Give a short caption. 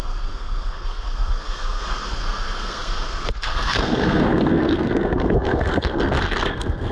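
Wind rumbling on an action camera's microphone just above the sea, with water splashing against a stand-up paddleboard as it is paddled.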